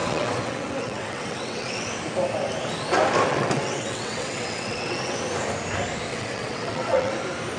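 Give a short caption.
Electric RC touring cars racing, their motors whining and rising and falling in pitch over and over as the cars accelerate and brake around the track.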